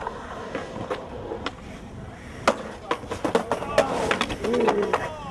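Skateboard on concrete: a run of sharp clacks and impacts, the loudest a bang about two and a half seconds in, then a dense cluster of clacks and thuds as a skater slams and the board skids away. A person's voice cries out near the end.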